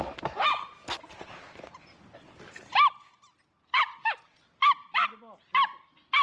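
Dog barking in a quick run of short, high-pitched yaps, about three a second, starting a little over two and a half seconds in.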